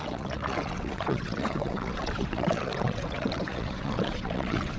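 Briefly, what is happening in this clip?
Double-bladed kayak paddle dipping and splashing in the water, stroke after stroke, with water swishing around the kayak.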